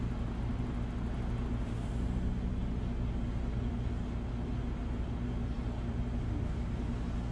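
Diesel pouring from a pump nozzle into a truck's fuel tank: a steady rushing of fuel with a low steady hum under it.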